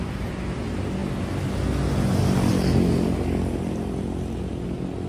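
Street traffic: a motor vehicle's engine passing close by, growing louder to a peak about two and a half seconds in and then fading.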